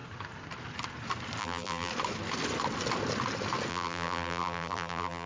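A horse's hooves clip-clopping at a walk, about three steps a second, growing louder as it approaches, over a low steady rumble.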